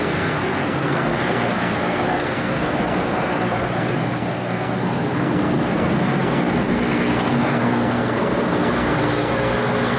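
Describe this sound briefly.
Eurobend coil-fed rebar straightening-and-cutting machine running.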